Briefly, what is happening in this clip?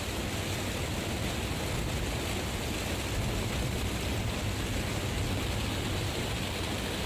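Heavy rain pouring down onto leaves and wet ground: a steady, dense hiss with no break.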